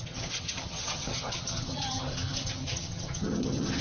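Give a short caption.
Dogs playing on a laminate floor.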